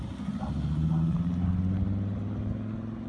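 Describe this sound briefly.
Volvo V70 2.4 D5's five-cylinder turbodiesel through a custom stainless steel exhaust, accelerating away.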